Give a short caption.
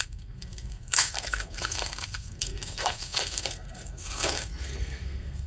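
Game card packs being unwrapped and handled: plastic wrapping crackling and tearing.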